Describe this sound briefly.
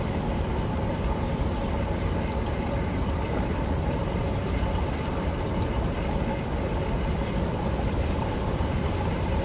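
Steady low background rumble with a faint steady mechanical hum.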